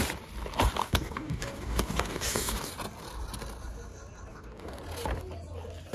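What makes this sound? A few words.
crinkling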